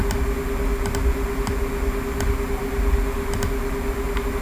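A few sharp computer-mouse clicks, spaced irregularly, over a steady electrical hum and low rumble.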